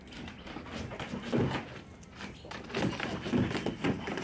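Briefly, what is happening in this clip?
Dogs barking now and then: a handful of short, separate barks spaced irregularly.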